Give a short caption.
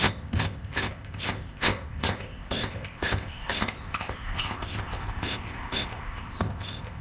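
Hand ratchet wrench clicking steadily as it turns a bolt to mount an oil catch can bracket.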